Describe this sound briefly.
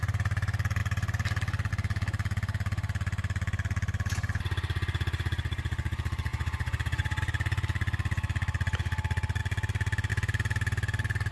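ATV engine running steadily as it tows a loaded steel utility cart up a dirt trail.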